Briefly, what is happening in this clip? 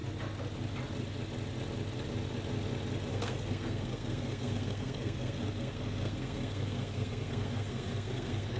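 1953 Studebaker Commander's V8 idling steadily.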